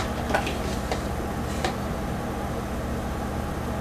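A few faint, sharp clicks, about four in the first two seconds, over a steady low electrical hum.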